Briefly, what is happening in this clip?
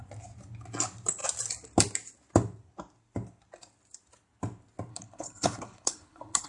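A plastic blister pack and its cardboard backing being pried and pulled open by hand: an irregular run of sharp plastic clicks, snaps and crackles.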